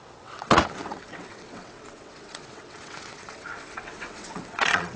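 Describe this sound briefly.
Scattered knocks, clicks and scraping from drain-cleaning hoses and cable being handled on a tiled floor.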